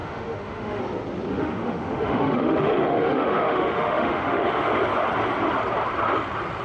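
Alenia Aermacchi M-346 Master jet trainer's twin turbofans in a display pass: a rushing jet noise that swells to its loudest about two seconds in, then eases off slowly toward the end.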